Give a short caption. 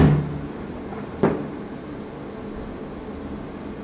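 Fireworks going off: five separate pops at uneven intervals.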